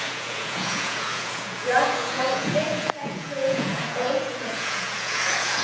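Radio-controlled 4wd buggies racing on an indoor track, a steady rushing noise from motors and tyres, with people's voices in the background and a sharp click about two and a half seconds in.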